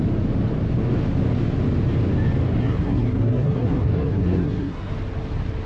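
Passenger ferry's engine rumbling and its propeller churning the water as it pulls away from the wharf, with wind buffeting the microphone.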